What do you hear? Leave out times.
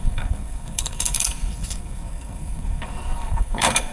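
Small metal clicks and clinks from handling a muzzle-loading pistol barrel and its powder funnel while loading black powder.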